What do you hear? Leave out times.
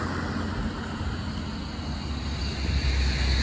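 A vehicle passing by with a low engine drone.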